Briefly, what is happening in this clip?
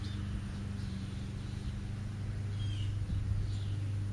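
A steady low motor hum.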